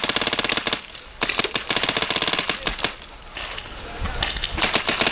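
Paintball markers firing in rapid strings of shots: one string at the start lasting about a second, another from about one and a half to three seconds in, a few single shots, and a fast string again near the end.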